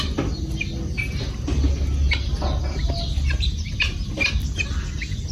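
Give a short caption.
Chickens clucking, with short calls scattered throughout over a steady low rumble.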